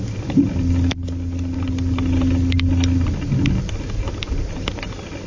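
Electric trolling motor on a bass boat humming steadily for about four seconds, then easing off, with scattered light clicks and ticks.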